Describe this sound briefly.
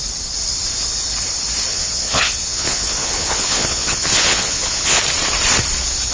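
Steady high-pitched drone of insects.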